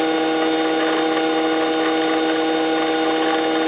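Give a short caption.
Steady electrical hum made of several fixed tones, as heard on a helicopter's headset intercom audio line while no one is keying the mic.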